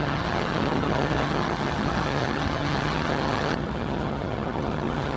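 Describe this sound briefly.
Whitewater rapids of the South Fork Payette at high water rushing and splashing around an inflatable raft, with wind buffeting the microphone.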